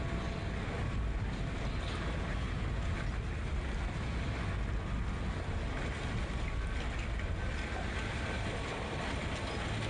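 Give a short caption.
Heavy industrial shredder running.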